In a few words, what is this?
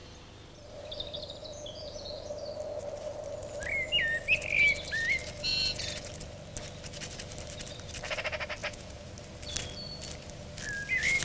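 mouse rustling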